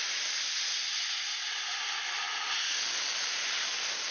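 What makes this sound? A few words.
steam locomotive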